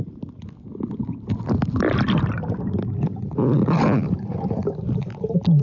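River water splashing and gurgling close to the microphone, in uneven swells, with wind buffeting it.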